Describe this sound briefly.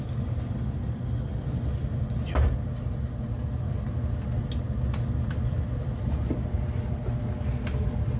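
Wooden chopsticks clicking against a steel bowl as tempura batter is whisked, over a steady low hum.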